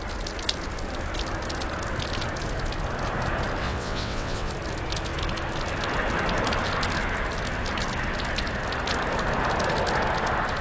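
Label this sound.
rain and jet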